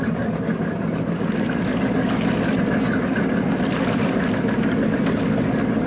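Tour boat's engine running with a steady low drone, growing a little louder about one and a half seconds in.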